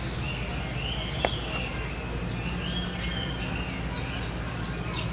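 Small birds chirping in short, high, quickly falling notes, with a longer wavering call in the first half, over a steady low background hum. A single sharp click comes about a second in.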